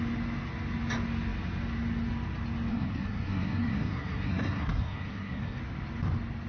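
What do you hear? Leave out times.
Fire engine idling with a steady hum, with five sharp knocks of gear being handled.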